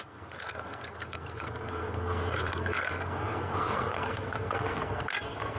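Small metal parts of a new RV compartment-door thumb lock and its spare hardware clinking and jingling as they are handled, a series of separate sharp clinks.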